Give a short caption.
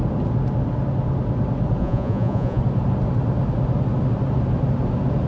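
Steady road noise inside a moving car's cabin: engine hum and tyre rumble.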